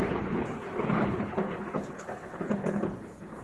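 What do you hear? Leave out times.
A thunderstorm.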